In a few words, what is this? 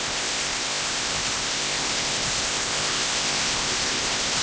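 static noise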